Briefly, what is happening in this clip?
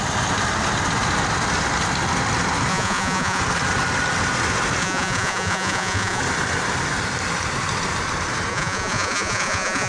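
Yanmar YH850 rice combine harvester running steadily as it harvests, a continuous engine and machinery drone.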